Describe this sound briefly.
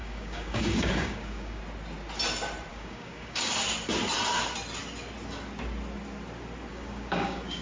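Kitchen handling noises.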